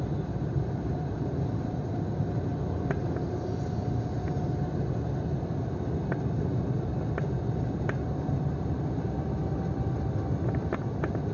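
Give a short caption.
Car driving on the road, heard from inside the cabin: a steady rumble of engine and tyre noise with a faint steady whine. A few faint ticks come through now and then.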